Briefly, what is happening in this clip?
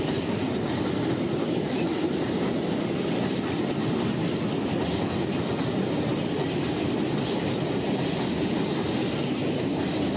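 Long freight train of Eas-type open high-sided wagons rolling past close by, with the steady rolling noise of steel wheels on the rails.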